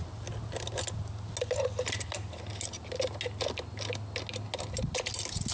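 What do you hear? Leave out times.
Repeated light metal clinks and taps of a wrench and metal hose fitting as the airless hose is unscrewed from the paint sprayer's pump outlet.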